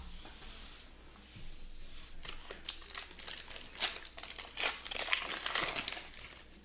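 A sealed trading-card pack's wrapper being torn open and crinkled by hand: a dense run of quick crackles that starts about one and a half seconds in.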